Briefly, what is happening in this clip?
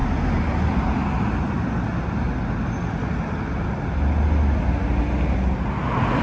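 Road traffic on a city street.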